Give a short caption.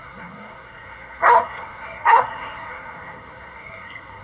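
A Doberman barking in play.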